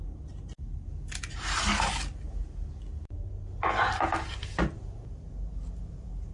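Handling noise from a parchment-lined metal baking tray of cookies: two short bursts of rustling and scraping, the second crackly, ending in a dull knock about four and a half seconds in.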